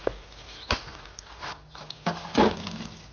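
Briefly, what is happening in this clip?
Clear plastic egg tray clicking open and eggs knocking into a stainless steel bowl, a string of sharp clacks.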